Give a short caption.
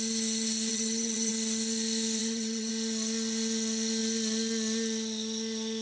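A woman sustaining a voiced 'zzz' on one steady pitch for as long as she can, as in a maximum phonation time trial for the S-Z ratio. The buzz fades gradually and its hiss thins out as her breath runs low.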